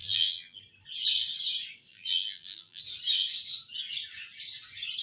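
A pen scratching on notebook paper in short clusters of strokes as figures are written, with brief pauses when the pen lifts.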